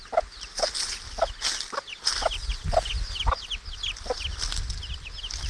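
Week-old chicks peeping, a rapid stream of short high falling cheeps, while a mother hen gives low short clucks every second or so as she forages with her brood.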